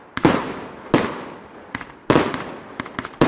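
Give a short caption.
El Gato Perlas Multicolor fireworks battery (cake) firing: a fast, irregular string of sharp bangs as shots launch and burst.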